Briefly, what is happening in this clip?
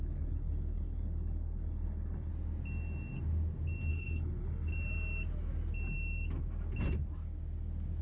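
Tram standing at a stop with a steady low hum from its equipment, while the door warning sounds.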